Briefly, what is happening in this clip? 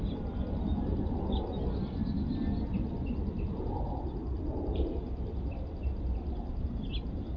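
Wild birds calling: scattered short, high chirps and repeated lower, harsher calls over a steady low rumble.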